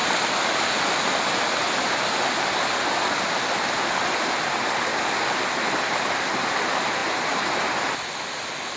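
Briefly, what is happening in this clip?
Water rushing steadily out of a wooden mill flume and splashing onto rocks.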